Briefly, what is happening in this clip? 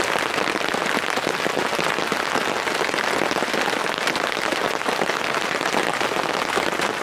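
Steady rain falling on a nylon tarp overhead: a dense, even hiss of countless small drop hits.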